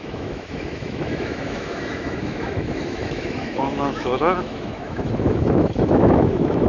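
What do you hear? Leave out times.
Wind rumbling on the camera microphone over outdoor street noise.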